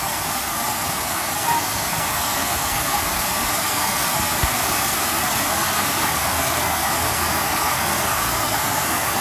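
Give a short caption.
Heavy rain falling as a dense, steady hiss, with a few faint ticks.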